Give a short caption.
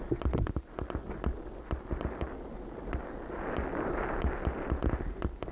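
Bicycle jolting over a rough dirt and leaf-covered trail: a constant irregular clatter of knocks and rattles over a low rumble of tyres on the ground.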